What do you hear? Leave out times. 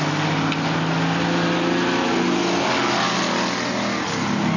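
Several V8 stock cars running at racing speed around an oval track, their engines blending together.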